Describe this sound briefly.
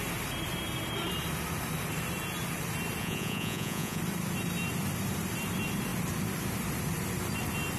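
Steady hiss of heavy rain, mixed with the rumble of motor scooters and cars passing on a wet road.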